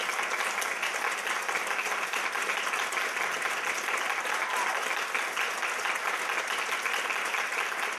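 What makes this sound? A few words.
audience applause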